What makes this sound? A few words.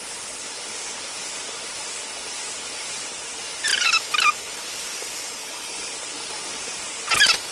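torch flame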